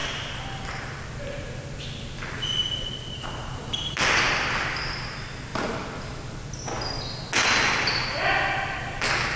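Jai alai pelota striking the court walls during a serve and rally: three loud cracks, the first about three and a half seconds in and two more near the end, each ringing on in the big hall.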